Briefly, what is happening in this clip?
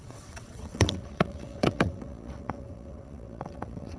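Inside a moving bus: a low engine and road rumble with a steady thin whine.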